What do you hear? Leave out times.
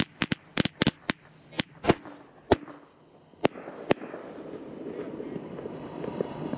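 Aerial fireworks going off.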